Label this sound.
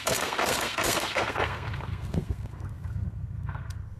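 rifle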